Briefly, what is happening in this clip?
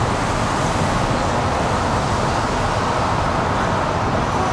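Steady city traffic noise: an even wash of road sound with no distinct events.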